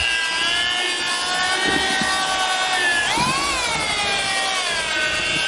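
Corded drill with a paddle mixer running steadily, stirring mortar in a plastic bucket. The motor's whine dips and then surges in pitch about halfway through as the speed changes, then settles back.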